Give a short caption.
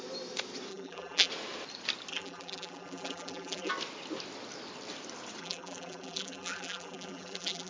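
Water running and dripping from a hose into a steel basin, with sharp irregular clicks of scissors snipping the fins off fresh flying fish and wet handling of the fish.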